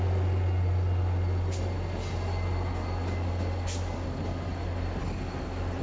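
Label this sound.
train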